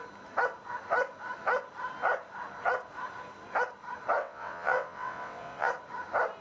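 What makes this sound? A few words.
dog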